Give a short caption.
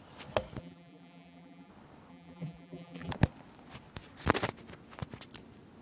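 Scattered light clicks and knocks of handling.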